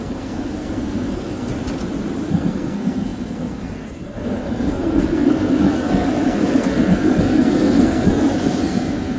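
Trams rolling past close by on street rails: a rumble of wheels on track that dips briefly about halfway, then comes back louder with a steady whine, fading near the end as the last car clears.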